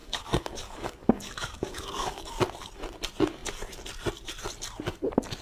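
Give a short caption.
Close-miked chewing of big mouthfuls of crushed ice.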